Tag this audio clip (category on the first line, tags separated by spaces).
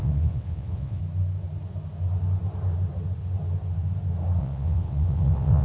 Sound effects > Vehicles
aeroplane aircraft airplane aviation engine flight flying jet jumbo pilot plane